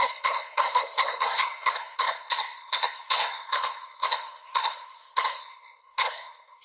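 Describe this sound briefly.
Pheasant calling.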